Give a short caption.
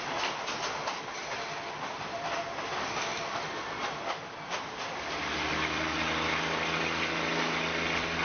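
Diesel railcar running along the line, heard from inside the carriage through open windows.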